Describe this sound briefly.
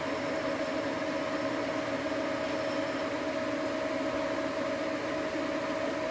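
Engine lathe running steadily with a constant whine as its tool cuts grooves into the ridged profile of a hose barb.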